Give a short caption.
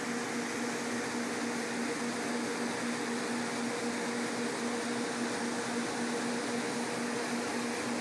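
Three electric radiator fans running steadily, a constant rush of air with a steady hum.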